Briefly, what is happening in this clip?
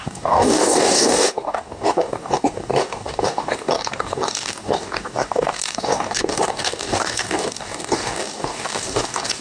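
Close-miked wet chewing of jajangmyeon noodles in black bean sauce with seafood, a dense run of small sticky clicks.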